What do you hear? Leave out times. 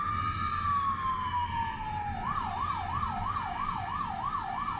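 Emergency-vehicle sirens in an ambulance convoy with police escort.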